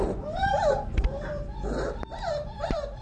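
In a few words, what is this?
puppy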